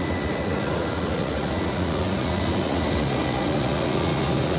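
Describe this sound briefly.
Loud, steady engine-room machinery noise: a dense drone with steady humming and whining tones from running plant machinery, not from the opened-up engine, which is stripped down and cannot run.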